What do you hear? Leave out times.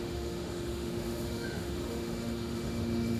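Hydraulic scrap metal baler running: a steady mechanical drone with a low two-tone hum.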